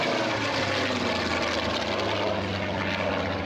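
Supermarine Spitfire Mk XIX's Rolls-Royce Griffon V12 engine running at high power on a close pass, loudest just after the start. Its note drops steadily in pitch as the aircraft passes and pulls away.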